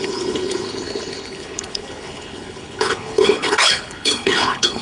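Besan-and-yogurt kadhi batter poured from a steel saucepan into a clay pot of frying potatoes, with a low sizzle as it goes in. Then, about three seconds in, a steel ladle stirs and scrapes against the pot and saucepan in a run of sharp clinks.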